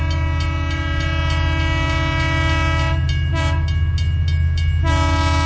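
A train horn sound held steadily over a fast, low rattle, as the toy train runs on its track; the higher tones drop out briefly between about three and five seconds in.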